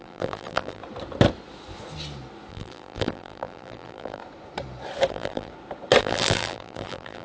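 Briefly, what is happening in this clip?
Cardboard Funko Pop boxes with clear plastic windows handled by hand on a desk: soft rustling and scraping, with a few sharp knocks as the boxes are set down or tapped.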